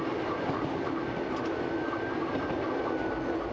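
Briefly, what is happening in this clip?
Vintage Kotoden 1000 and 5000 series electric train running along the line, heard from inside the cab.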